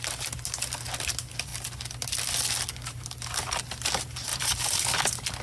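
Clear plastic stencil sleeves rustling and crinkling as a stack of stencils is flipped through and shifted by hand, with irregular small clicks and a sharper tap near the end.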